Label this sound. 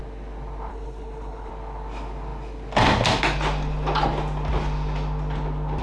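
door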